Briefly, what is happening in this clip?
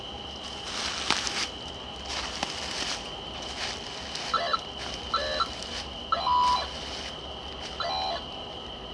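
Night woods: a steady high-pitched insect chorus throughout.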